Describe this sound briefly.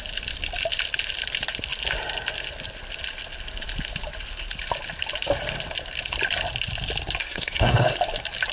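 Muffled water noise picked up by a camera held underwater: a steady wash of sound with a few short knocks.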